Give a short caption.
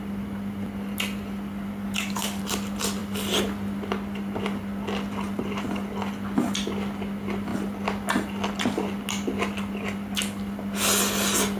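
A person eating rice and chicken by hand: close chewing with many scattered small clicks and smacks as rice is scooped from a metal tray and taken into the mouth.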